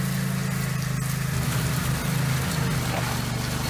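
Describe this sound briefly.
Orec Rabbit RMK150 ride-on mower running steadily under load, its cutting deck mowing grass and dry leaf litter.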